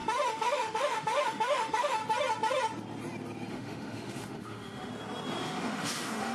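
A warbling vehicle horn sounds for about three seconds, its pitch going up and down about three times a second, then cuts off suddenly. Engine and traffic noise runs underneath and grows louder near the end.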